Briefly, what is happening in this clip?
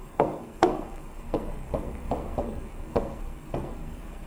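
Writing on a board.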